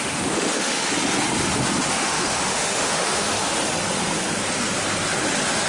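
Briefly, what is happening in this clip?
Steady rush of wind and sea water around a sailboat under way.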